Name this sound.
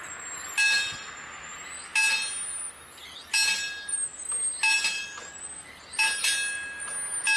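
crossing bell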